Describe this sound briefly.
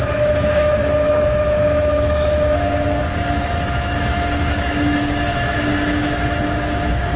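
Locomotive running light along the track, heard from the cab: a steady low rumble with several held machine tones that shift in pitch as it goes.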